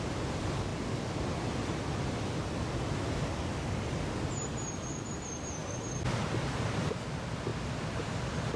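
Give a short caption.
Rushing mountain river rapids: a steady, loud rush of white water that shifts in level and tone several times.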